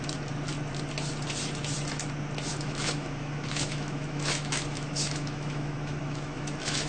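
Trigger spray bottle of sanitizer giving repeated short spritzes onto a plastic grain spawn bag, the bag's plastic crinkling as it is handled, over the steady hum of a laminar flow hood.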